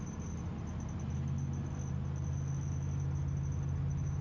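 A 1958 Chevrolet 3600 truck's GMC 370 V8 engine droning steadily under way, heard from inside the cab along with road noise; about a second in, the engine note firms up and gets slightly louder.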